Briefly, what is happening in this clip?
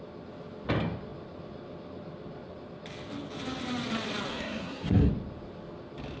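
Knocks, clunks and scraping as a cut-out sign is fitted against a plywood wall by someone working from a stepladder.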